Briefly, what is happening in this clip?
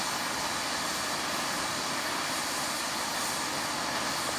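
Bulleid West Country class steam locomotive 34092 'City of Wells' standing with steam hissing loudly and steadily.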